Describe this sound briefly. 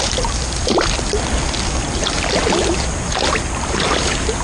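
Scattered, irregular rustles and light crackles of dry grass and dead leaves being disturbed at the water's edge, over a low steady background.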